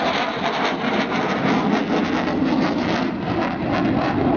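Twin F100 turbofan engines of a Mitsubishi F-15J fighter jet maneuvering overhead: a loud, continuous jet roar with a crackling edge.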